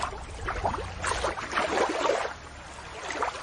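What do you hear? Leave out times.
Water splashing and lapping in irregular bursts.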